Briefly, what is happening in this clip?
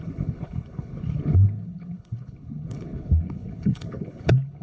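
Muffled underwater sound picked up by a submerged camera: low rumbling with irregular dull knocks.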